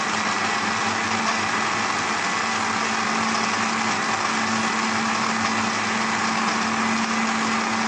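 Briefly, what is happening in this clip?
Electric countertop jug blender running at a steady speed, blending chunks of lemon and ginger in warm water.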